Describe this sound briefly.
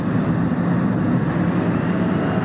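Doosan DX480LC high-reach demolition excavator running as its demolition arm is worked.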